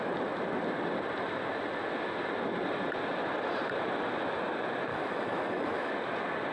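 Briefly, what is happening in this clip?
Steady rushing noise of a bicycle ride: wind over the camera microphone and tyres rolling on the tarmac cycle path.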